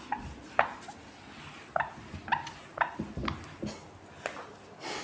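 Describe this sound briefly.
A whiteboard is wiped clean with a series of short rubbing strokes and light knocks.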